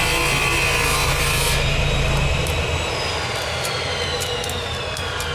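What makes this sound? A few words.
engine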